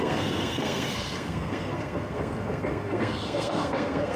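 Passenger train's wheels rolling slowly over the points and rail joints of a junction yard: an irregular clickety-clack of knocks over a steady rumble, with a brief squeal near the end.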